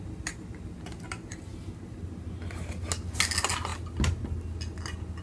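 Plastic toy food and toy kitchen utensils clicking and clattering as a small child handles them, with a denser burst of scraping and rattling about three seconds in.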